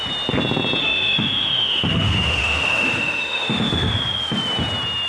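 Fireworks: several long, overlapping whistles that slowly fall in pitch, with booming bursts and crackle between them.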